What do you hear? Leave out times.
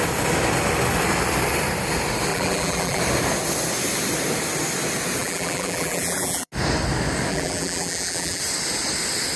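Steady rumble and rushing noise of airliner engines, in a few short clips cut together. The last stretch is louder, with more low rumble.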